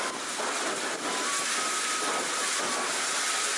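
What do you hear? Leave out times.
Heavy downpour.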